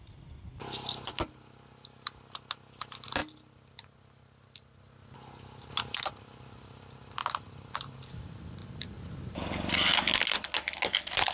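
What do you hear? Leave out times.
Plastic toy vehicles cracking and breaking as a car tyre rolls over and crushes them. It comes as a series of separate crunching, snapping bursts with a few short silences between.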